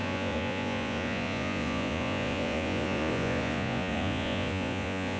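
Steady mechanical hum with one constant low tone, holding an even level throughout.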